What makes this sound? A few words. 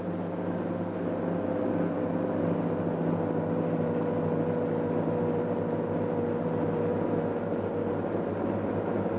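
truck engine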